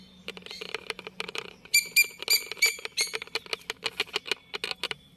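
Birds calling: squeaky, squawking notes, with a cluster of loud calls about one and a half to two and a half seconds in, over a run of rapid chattering clicks.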